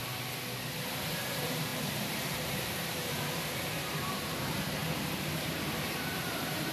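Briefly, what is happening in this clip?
Waterfall's water pouring down in a steady, even rush.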